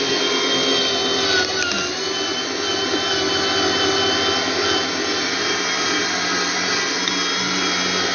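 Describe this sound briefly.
Zelmer electric meat grinder running steadily as it grinds horseradish root.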